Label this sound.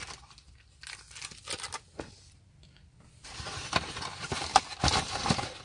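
packaging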